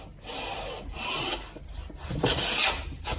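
Hand plane taking shavings off the edge of a wooden door panel: about four rasping strokes, with a couple of light knocks near the end.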